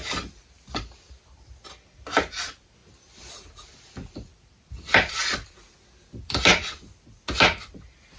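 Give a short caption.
Irregular knocks, taps and rubbing, as of things being handled and moved about in a small room, with short quiet gaps between them.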